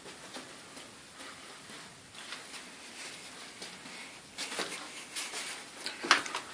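Scattered small clicks and scuffs of loose rock and gravel underfoot on a mine tunnel floor. They grow busier and louder about four and a half seconds in, with one sharp click near the end.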